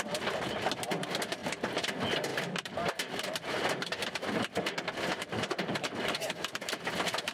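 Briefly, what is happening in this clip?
Heavy hail pelting down: a dense, continuous clatter of many rapid, irregular hailstone strikes over a steady rushing noise.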